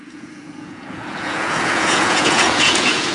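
A passenger minibus driving along the road, growing steadily louder as it comes near and loudest about two and a half seconds in.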